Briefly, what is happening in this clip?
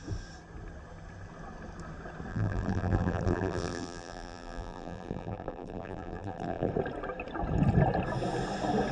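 Scuba diver breathing through a regulator underwater.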